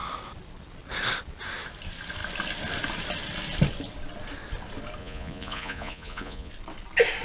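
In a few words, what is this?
water tap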